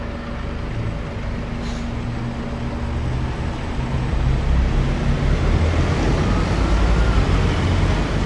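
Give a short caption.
Road traffic on a busy city street.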